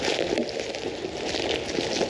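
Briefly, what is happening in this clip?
Dry twigs and leaf litter crackling and snapping as the riders push through brush off the trail.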